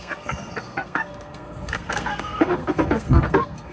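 Domestic hens clucking in short, quick notes, some bending in pitch, with a louder cluster of calls about three seconds in.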